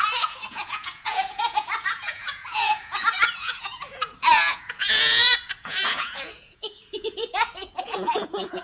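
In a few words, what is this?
child laughter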